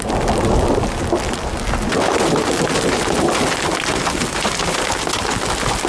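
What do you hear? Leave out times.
Thunderstorm.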